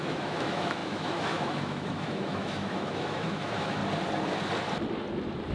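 Wind buffeting the microphone and waves washing against a sailing catamaran under way in rough, upwind seas, with a steady engine drone underneath. The high hiss drops off sharply about five seconds in.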